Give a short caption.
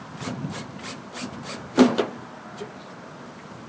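Hand-handling noises from the fluorescent light fixture inside a kiosk's sign panel.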